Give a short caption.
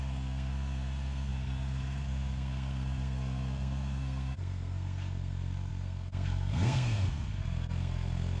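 Honda CB650R's 649 cc inline-four engine idling steadily through its factory muffler.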